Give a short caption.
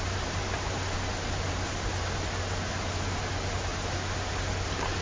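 Steady microphone hiss with a low hum underneath.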